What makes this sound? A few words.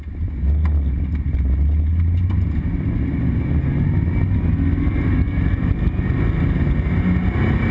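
car engine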